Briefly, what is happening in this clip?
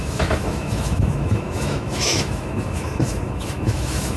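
Hands kneading bread dough on a kitchen countertop: soft, irregular thumps and pats as the dough is pressed and folded.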